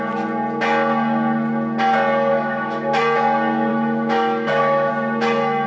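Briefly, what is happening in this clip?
Church bells swinging and ringing together, tolling the call to high mass, with overlapping strokes and a long hum that hangs between them.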